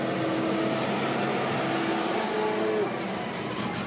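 Large farm tractor's diesel engine running as it passes close alongside a stopped car, heard from inside the cabin as a loud, steady drone that eases slightly about three seconds in.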